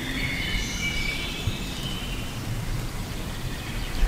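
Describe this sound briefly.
Songbirds chirping and singing faintly in dense trees and bushes, in short warbling phrases over faint outdoor background noise.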